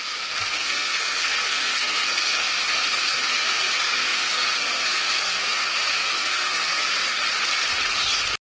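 Mountain stream water rushing steadily over rocks and a small cascade. It cuts off suddenly about eight and a half seconds in, leaving silence.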